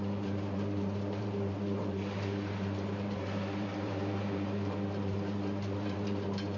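Electric arc furnace running, its graphite electrodes arcing into the charge: a loud, steady, deep buzzing hum with irregular crackles over it, a few sharp cracks near the end.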